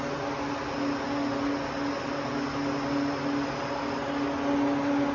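Cookie production line machinery running: a steady hum with a constant low tone over an even hiss, with no pauses or changes.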